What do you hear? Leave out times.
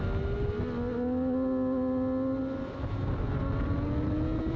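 600cc racing sportbike engine at racing speed, its pitch climbing and falling with throttle and gear changes over a steady rush of wind.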